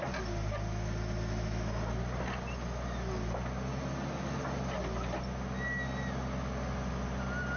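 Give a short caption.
Case N Series backhoe loader's diesel engine running steadily under load while the hydraulics work the backhoe arm, with a whine that rises and falls as the boom and bucket move.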